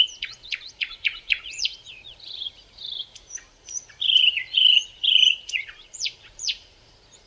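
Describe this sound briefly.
Songbird singing.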